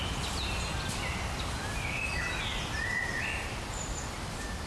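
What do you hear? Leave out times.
Outdoor nature ambience: birds chirping and calling over a steady hiss and low rumble.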